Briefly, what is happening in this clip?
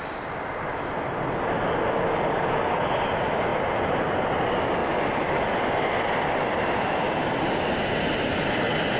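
Airbus A400M Atlas's four turboprop engines and propellers droning, growing louder as it comes in low.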